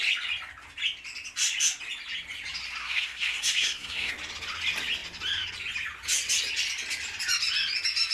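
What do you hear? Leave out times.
A flock of budgerigars chattering and squawking without a break, with wings fluttering as birds fly about the cage.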